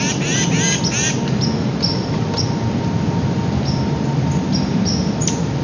Soundscapes > Nature
Forest Ambience with Birds
Forest ambience outside with many bird calls Sound is my own, recorded on an iPhone 12
ambience, birds, forest, outdoors